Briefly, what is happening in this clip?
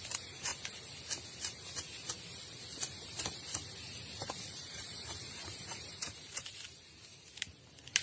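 Knife cutting into a wooden stick: scraping clicks and a few sharp cracks.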